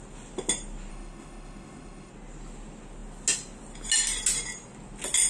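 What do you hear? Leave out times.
Metal forks and spoons clinking and scraping against plates and a metal bowl during a meal.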